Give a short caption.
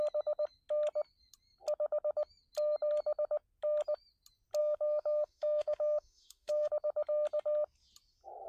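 Morse code (CW) from a Xiegu X6100 transceiver: a single steady beep of about 600 Hz keyed on and off in runs of dots and dashes.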